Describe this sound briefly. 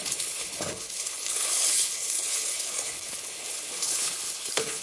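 Egg-coated bread frying in a nonstick pan with a steady sizzle.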